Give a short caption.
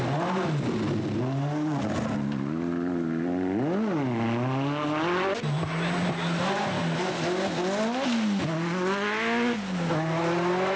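Group B Ford RS200 rally car's turbocharged four-cylinder engine driven flat out, its revs climbing and dropping again and again.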